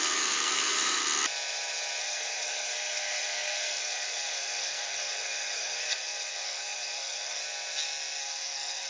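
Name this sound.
milling machine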